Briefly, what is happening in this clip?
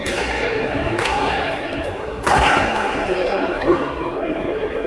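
Badminton rally in a large indoor hall: rackets strike a shuttlecock in a series of sharp hits.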